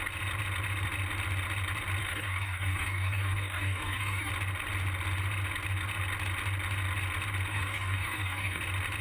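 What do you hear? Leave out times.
Racing kart's small engine running steadily, loud and close, heard from the kart's own onboard camera.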